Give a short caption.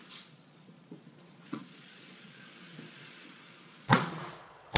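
Light clicks of a pistol being handled.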